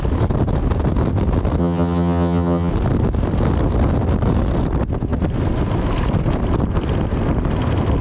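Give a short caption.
Moto Guzzi Griso 1200 Sport's air-cooled V-twin engine running under way, with strong wind buffeting the microphone. The mix stays steady throughout.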